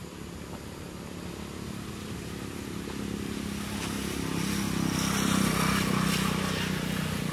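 A passing motor vehicle's engine: a steady low hum that grows louder over several seconds, peaks past the middle, then eases off near the end.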